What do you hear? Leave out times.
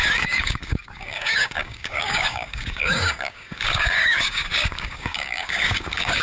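Continuous rustling, scraping and knocking from a dog-mounted camera jostling through brush, with intermittent high squeals from a caught shoat (young feral hog).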